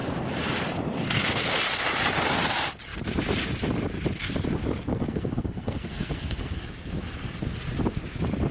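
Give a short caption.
Wind buffeting the microphone, a gusty rumbling rush with crackles.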